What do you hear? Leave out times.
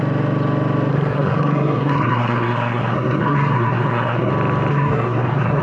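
Husqvarna ride-on lawn mower running steadily under way, engine and cutting deck chopping fallen autumn leaves.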